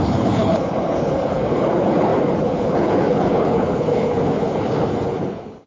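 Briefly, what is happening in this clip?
Tokyo Metro subway train running: first heard from the platform as it moves through the station.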